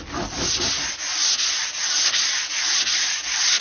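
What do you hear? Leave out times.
Hand sanding with a sanding sponge on a primed panel: repeated back-and-forth scrubbing strokes.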